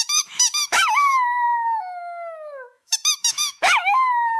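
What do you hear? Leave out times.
Small white dog howling, "singing".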